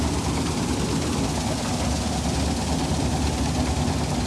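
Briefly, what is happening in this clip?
Diesel combine harvester running while cutting wheat, heard from on board: a loud, steady engine and machinery drone.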